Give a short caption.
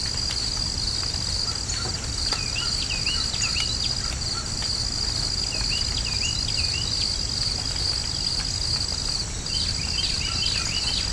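Steady chorus of insects, crickets or katydids, a continuous high trill.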